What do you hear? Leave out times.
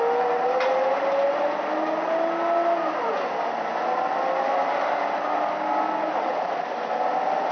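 Mercedes-Benz O530 Citaro city bus heard from inside the passenger cabin: a steady mechanical drone with whining tones that rise and fall in pitch several times, plus a few faint clicks.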